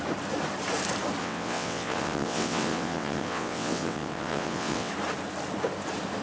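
Small motor boat running on open water, with wind buffeting the microphone and waves washing, all as a steady rushing noise with a faint engine hum underneath and occasional gusts.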